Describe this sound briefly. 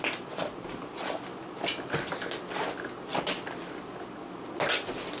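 Thick slime being kneaded, folded and squeezed by hand, giving off irregular small pops and clicks as air pockets burst.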